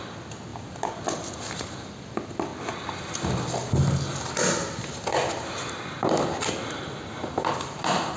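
Serrated folding knife cutting open a small cardboard box, with irregular sharp clicks and short scrapes of the blade on the cardboard. A dull thump a little after three and a half seconds in as the box is handled.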